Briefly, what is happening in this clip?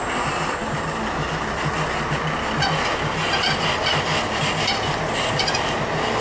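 Traffic on a busy city avenue: a heavy vehicle's engine rumbles steadily under the general traffic noise.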